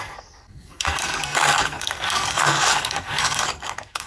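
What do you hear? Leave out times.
Small electric drive motor and plastic gearbox of a 1:24-scale remote-control toy Range Rover whirring.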